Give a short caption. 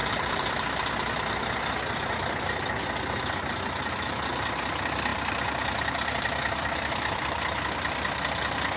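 Caterpillar C15 ACERT inline-six diesel of a 2005 Peterbilt 379 idling steadily, freshly started on a cold morning.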